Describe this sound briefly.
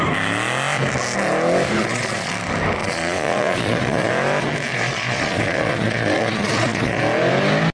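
LS-swapped box Chevy's V8 revving up and down again and again during a smoky burnout and donuts, with the rear tyres squealing as they spin.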